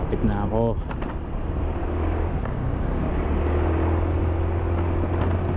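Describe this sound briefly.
Honda Beat scooter's small single-cylinder engine running steadily under way, with a constant low drone under wind and road noise.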